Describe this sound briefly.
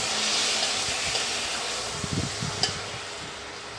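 Raw chicken pieces sizzling in hot oil with garlic, onion and ginger in a stainless steel pot, stirred with a wooden spoon that scrapes and knocks against the pot several times.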